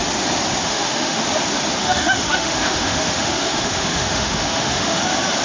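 River water rushing steadily over smooth granite ledges and small cascades, an even, unbroken roar of white water.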